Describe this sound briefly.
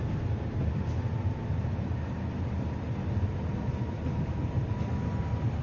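Tram running along its rails, heard from inside the passenger saloon of a 71-631-02.02: a steady low rumble of wheels and running gear, with a faint thin high tone that comes and goes.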